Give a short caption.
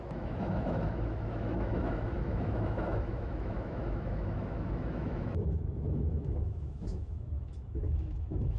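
Kintetsu 80000 series "Hinotori" limited express running, heard from inside the carriage.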